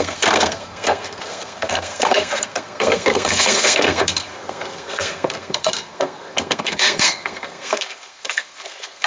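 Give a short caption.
Hard plastic clicks, snaps and knocks as the plastic front housing and clear lens of a GM truck instrument cluster are handled and pressed into place over its back housing, the clips catching.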